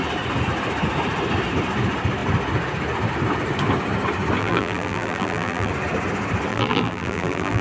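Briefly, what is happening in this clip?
Kobelco SK200-10 hydraulic excavator's diesel engine running steadily under load while the machine digs and moves rock, with a few sharp knocks as the bucket works the stones.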